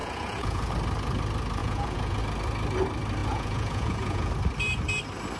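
The diesel engine of a JCB 3DX backhoe loader runs under load with a low, steady rumble as its front bucket pushes a heavily loaded, bogged-down truck. Two short beeps sound near the end.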